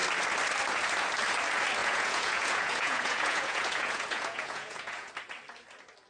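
Audience applauding at the end of a live salsa performance, dying away to silence over the last two seconds.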